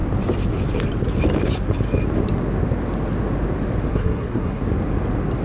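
Wind rumbling steadily on the microphone, with scattered crackles from a wood and lump charcoal fire burning under a rotisserie roast.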